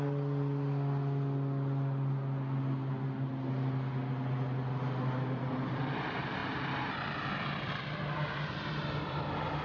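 Air Tractor AT-802A's PT6A turboprop at takeoff power: a steady propeller drone whose pitch sinks slightly as the plane passes. About five and a half seconds in it gives way to a hissier turbine and propeller sound with a rising whine, as a second AT-802A accelerates down the runway.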